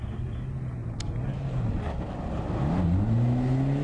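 Ford Escort rally car's engine holding a steady note as it comes through the corner. About three seconds in, the note dips, then climbs steadily as the car accelerates hard away on loose gravel.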